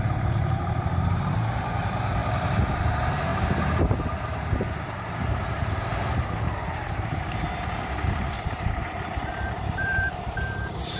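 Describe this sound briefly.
Freightliner Cascadia semi tractor's diesel engine running while it maneuvers.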